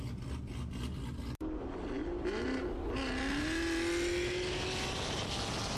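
Car engine running loud with a rapid low exhaust rumble, then, after a cut about one and a half seconds in, accelerating hard, its note wavering and then rising steadily.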